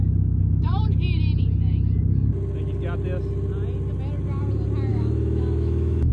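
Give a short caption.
1971 Volkswagen Beetle's air-cooled flat-four engine running as the car is driven, its pitch stepping up and down with the throttle.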